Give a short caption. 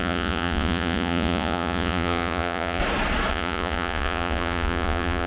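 City bus engine running close by, over steady street traffic noise with a low rumble.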